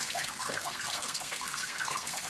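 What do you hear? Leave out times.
Cave water.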